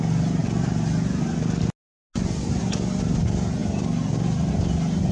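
A steady low engine hum, cut by a brief silent gap about two seconds in.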